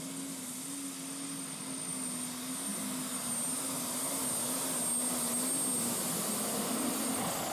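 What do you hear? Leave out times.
Super/pro stock pulling tractor's turbocharged engine under full load on a pull.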